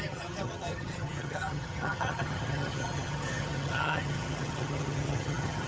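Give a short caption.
Street traffic.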